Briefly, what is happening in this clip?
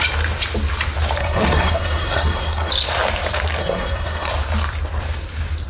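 Rubber-gloved hands scrubbing a ceramic plate with a sponge over a sink of soapy dishwater.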